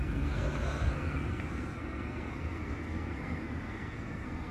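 Low vehicle engine rumble, heaviest in the first second or so and easing after.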